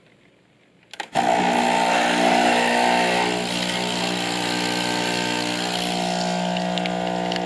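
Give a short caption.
Capsule espresso machine. First a few clicks and knocks as a capsule is loaded and the machine is closed.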